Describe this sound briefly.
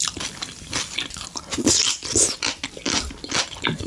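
Close-miked crunchy chewing of pickled yellow radish (danmuji) slices: a steady run of crisp crunches.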